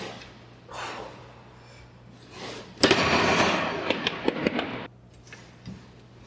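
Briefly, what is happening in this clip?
A man breathing hard after a set.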